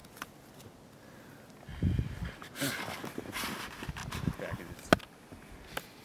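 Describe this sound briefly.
Footsteps crunching in snow with handling noise, scattered with a few sharp clicks and knocks.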